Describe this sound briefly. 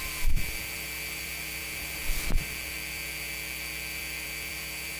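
Steady electrical mains hum on the audio feed.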